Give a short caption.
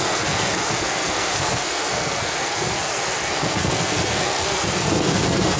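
Ocean surf breaking and washing up a sandy beach in a steady rush of noise, with a fairly strong wind buffeting the microphone in gusts.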